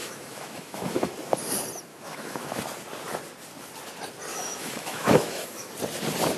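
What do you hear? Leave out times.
Bare feet shuffling and stepping on a foam mat and karate uniforms rustling as two people move through a partner drill, with a few short soft thuds of contact.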